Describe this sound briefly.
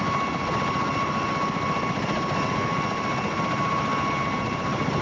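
Rotor wash and wind buffeting the microphone, a dense rush.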